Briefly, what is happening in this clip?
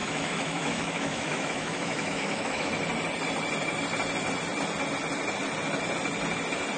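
Old metal lathe running steadily, its spindle and chuck turning a long metal bar, with a steady mechanical whine from the headstock gearing.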